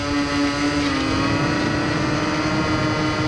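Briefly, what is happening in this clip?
Electric motor and propeller of a Firebird Stratos RC plane whining steadily, heard from a camera on board the plane, over a rush of air.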